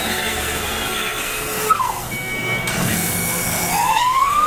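Tormach PCNC 1100 CNC mill cutting aluminium with an end mill, a steady machining hum. About two seconds in the spindle motor winds down with a falling whine, and from about three seconds in it spins up again with a steadily rising whine.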